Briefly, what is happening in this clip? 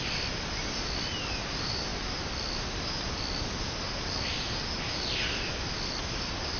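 Steady chorus of insects, a rapid high pulsing with a thin high drone above it, over a constant hiss.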